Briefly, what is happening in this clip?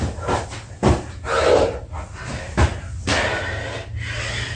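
A man breathing hard and gasping from exertion during burpees.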